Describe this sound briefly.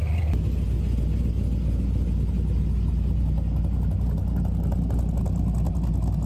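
Pickup truck engine idling with a loud, deep, steady rumble.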